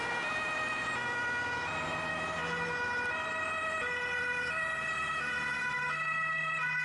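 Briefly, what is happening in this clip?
German two-tone emergency siren (Martinshorn) on a blood and organ transport car, alternating between a high and a low tone as the car approaches.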